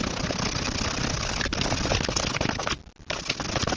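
Small wire-framed ink roller rolled quickly back and forth through tacky relief ink on an inking plate, blending blue and yellow into a rainbow roll: faint, rapid, irregular ticking and crackle, with a short break about three seconds in.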